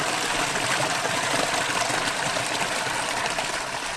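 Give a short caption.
A small stream trickling over rocks and between boulders in a dry desert wash.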